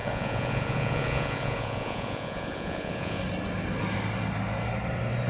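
Mahindra Thar SUV's engine running steadily under load as it drives up a sand dune, its wheels churning the sand.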